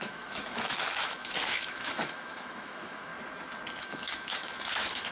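Panini Prizm trading cards handled and laid down on a table: a few short rustling swishes and light card slaps, in two bursts.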